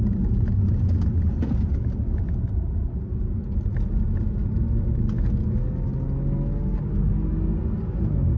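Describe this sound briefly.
Car engine running at speed.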